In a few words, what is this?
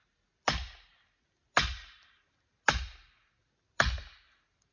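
wood strikes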